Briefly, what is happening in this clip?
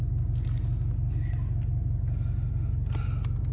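Car engine and drivetrain running at low speed, a steady low rumble, as the vehicle reverses slowly over a snowy dirt track.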